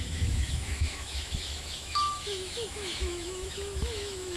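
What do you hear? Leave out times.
Small birds chirping rapidly and repeatedly in the background.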